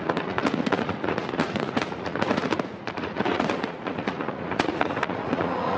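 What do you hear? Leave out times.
Fireworks display: aerial shells bursting in rapid, overlapping succession, a dense run of sharp bangs and crackles over a continuous wash of noise.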